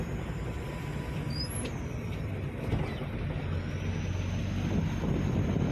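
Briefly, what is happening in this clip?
Engine and road noise inside the cabin of a moving Tata SUV.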